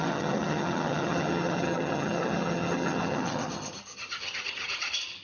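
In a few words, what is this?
metal file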